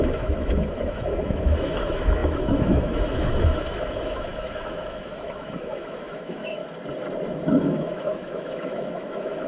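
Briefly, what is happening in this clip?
Muffled underwater noise picked up by a camera on the pool floor: water churned by players' fins and rising air bubbles, with a steady hum underneath. Scattered dull knocks come through about a dozen times.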